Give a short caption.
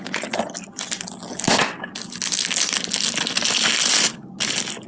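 Plastic wrapping being torn and crumpled off a DVD case.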